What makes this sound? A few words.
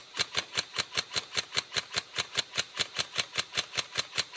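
airsoft gun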